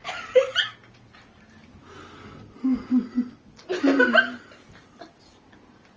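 A person laughing softly in a few short, breathy bursts, with three quick chuckles about three seconds in.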